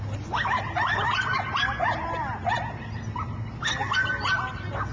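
A dog barking in rapid, high-pitched yips, in two runs: one soon after the start, the other about four seconds in.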